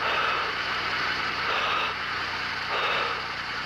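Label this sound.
breathing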